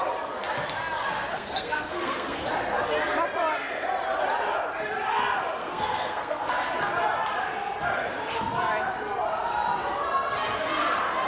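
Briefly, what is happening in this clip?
Live basketball game sound in a gymnasium: many voices from crowd and players talking and shouting at once, with a basketball bouncing on the hardwood court and short sharp knocks throughout.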